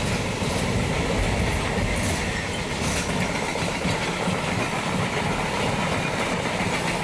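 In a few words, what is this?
freight train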